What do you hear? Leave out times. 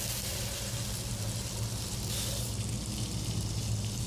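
Bird seed pouring from a plastic measuring cup through a plastic funnel into a plastic bottle.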